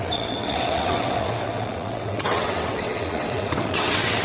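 Badminton rackets striking the shuttlecock during a doubles rally: two sharp hits, about a second and a half apart, over the murmur of voices in a large hall.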